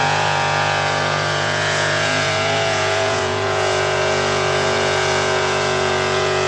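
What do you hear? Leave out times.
Modified pulling tractor's engine running hard at high revs while hooked to a weight-transfer sled.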